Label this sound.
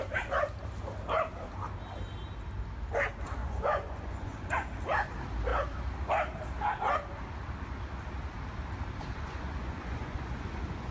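dog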